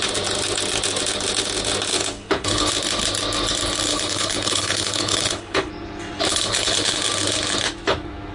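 MIG welder arc crackling and sizzling as welds are laid on the steel bars of a grate. It comes in three runs, with short breaks about two and a half and six seconds in and a stop near the end, over a steady low hum.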